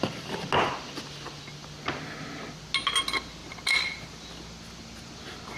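Metal clinks of a heated ball bearing being handled and slid onto a steel scooter crankshaft: a few light clicks, a quick cluster of clinks about two and a half seconds in, then a sharp ringing clink about three and a half seconds in as the bearing goes onto the shaft.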